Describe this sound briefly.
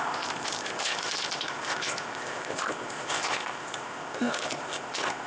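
Crinkly red plastic blind-bag wrapper crackling and crinkling as it is handled and worked open by hand, in irregular crackles.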